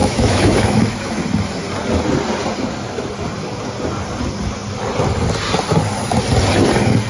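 OO gauge Class 73 model locomotive running on the layout track: a steady whirring hiss of its small electric motor and wheels on the rails, louder about half a second in and again near the end as it runs past.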